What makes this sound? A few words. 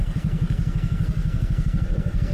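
motor vehicle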